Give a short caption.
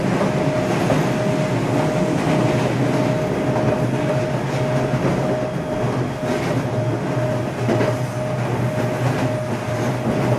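Odakyu 8000 series electric train car with field-chopper control, running at speed between stations. Its wheels click over the joints of jointed rail, under a steady hum.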